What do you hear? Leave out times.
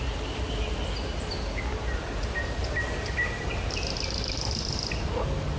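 Birds calling around a reedy pond: scattered short chirps and whistles.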